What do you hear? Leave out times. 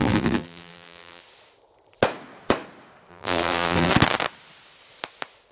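World Class Fireworks 'Fast Food' firework going off shot after shot.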